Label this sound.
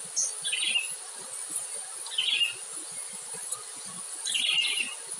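bird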